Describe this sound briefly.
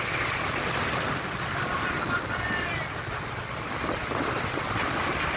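Wind rushing over the microphone and road traffic noise from a moving vehicle passing stationary container trucks.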